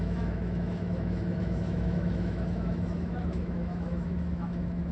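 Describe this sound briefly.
Inside a city bus as it drives: a steady low drone from the engine and drivetrain, with a constant hum and road rumble.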